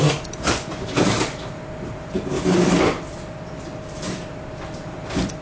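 A few sharp clicks and two louder, brief rustling noises, over a faint steady hum.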